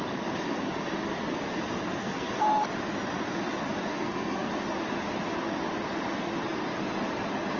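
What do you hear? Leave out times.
A Canadian Pacific train rolling by, a steady rumble and clatter of the cars.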